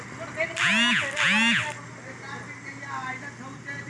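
Mahindra Arjun tractor's diesel engine idling steadily under a loaded sugarcane trailer. About a second in come two loud, identical hoots, each rising then falling in pitch.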